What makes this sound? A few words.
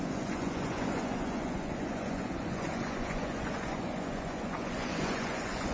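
ocean waves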